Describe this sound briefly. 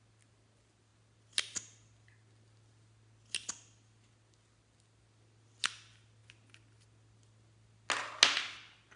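Sharp plastic clicks from small cosmetic tubes being handled and uncapped, a liquid lipstick and a concealer tube, with two quick double clicks and a single click.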